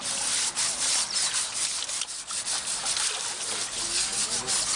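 Coconut husks scrubbed hard over a young elephant's wet skin: a dense, rasping rubbing made of many quick, irregular strokes.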